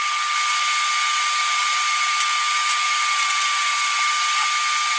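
CNC mill end-milling a slot in 316 stainless steel under flood coolant, played back sped up 20 times: a steady hiss of coolant spray and cutting, with a thin steady whine and no low end.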